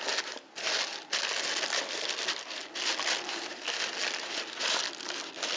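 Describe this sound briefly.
Crumpled baking paper crinkling and rustling as hands press two sheets into a springform pan, in a continuous run of irregular crackles.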